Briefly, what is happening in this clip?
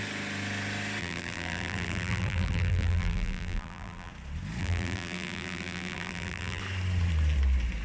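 Car engine running at low speed, its pitch rising and falling several times as it is revved lightly to creep the car over the objects.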